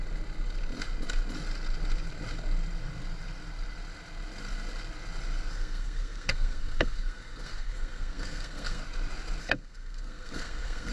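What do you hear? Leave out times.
Enduro motorcycle engine being ridden off-road, its pitch rising and falling as the throttle is worked, over a steady low rumble, with a few sharp knocks along the way.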